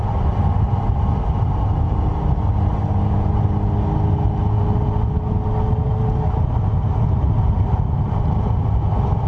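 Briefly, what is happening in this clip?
Yamaha motorcycle cruising at a steady road speed, heavy wind noise rushing over the bike-mounted camera with the engine running steadily underneath.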